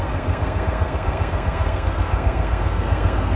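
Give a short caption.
Diesel-electric freight locomotives, an SD50-2 among them, approaching slowly with a steady low rumble.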